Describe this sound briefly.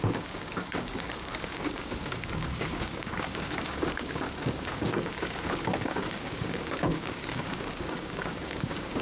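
Rain on a vehicle, heard from inside.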